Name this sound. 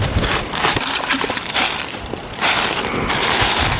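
footsteps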